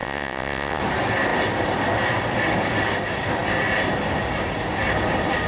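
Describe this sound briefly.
Running sound of a JR East E233 series 5000-subseries electric train: a steady rumble of wheels on rail with scattered rail-joint clicks.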